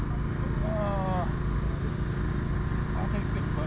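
A steady low engine drone runs through, with a brief voice about a second in.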